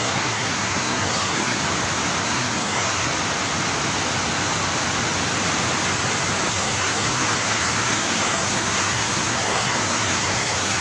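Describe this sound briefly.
Heavy rain pouring down in a downpour, a steady, even hiss throughout.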